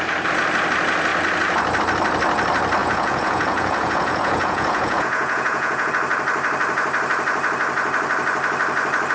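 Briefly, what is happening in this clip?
Pragati automatic wire nail making machine running at speed: a fast, even mechanical clatter from its repeated strokes. The sound changes abruptly several times.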